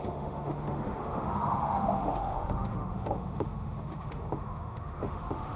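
Water lapping and splashing against a small boat's hull, with wind on the microphone. Light clicks and knocks come from handling a fishing rod and reel.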